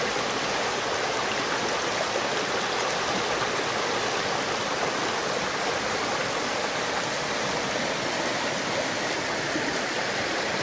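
Steady rushing of running water from the Garadna, a mountain brook running high, and the spring beside it.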